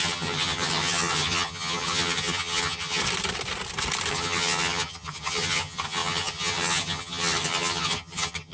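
Plastic shopping bags and packaging rustling and crinkling as purchases are rummaged through and pulled out, with irregular crackles throughout.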